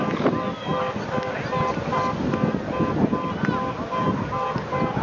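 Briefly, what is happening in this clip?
Many voices of rugby players and sideline spectators calling and shouting over one another, with wind buffeting the microphone.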